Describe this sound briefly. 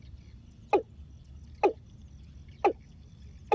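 Watercock calling.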